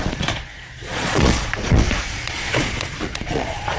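Handling noises: a few soft thunks and light knocks, spread irregularly, as shoes are set down on a table and pulled out of a cardboard box.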